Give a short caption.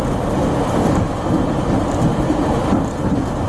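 Steady rumble of a GO Transit commuter train running along the track, heard from inside the coach.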